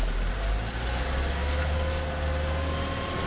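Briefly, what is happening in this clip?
Mahindra utility vehicle driving on a wet, muddy track, its engine running steadily under a constant rush of tyre and rain noise, heard from inside the cab.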